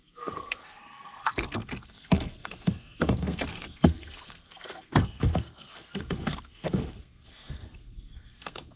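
Kayak paddling: irregular paddle splashes and hollow knocks of the paddle and gear against the kayak hull, several sharp ones among them.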